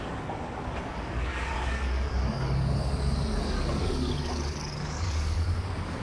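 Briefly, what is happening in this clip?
Street traffic: a steady wash of road noise with vehicle engines passing.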